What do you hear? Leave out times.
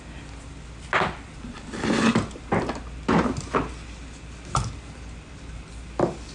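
Handling noise on a work table.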